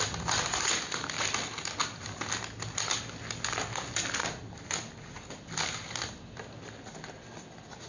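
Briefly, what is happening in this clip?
Plastic courier mailer bag crinkling and rustling as it is handled.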